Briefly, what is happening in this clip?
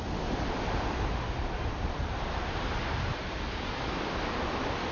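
Ocean surf washing steadily onto the beach.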